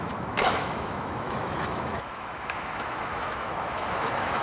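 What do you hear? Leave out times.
Skateboard rolling on concrete, with many sharp clacks of the board popping and landing. The rolling noise changes abruptly several times.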